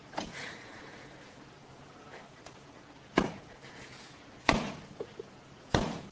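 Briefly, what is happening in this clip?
Cats' paws slapping a hard surface as two cats swat at each other.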